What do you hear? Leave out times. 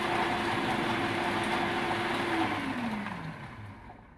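Philips food processor running, its blade grinding pieces of hard stale bread into breadcrumbs.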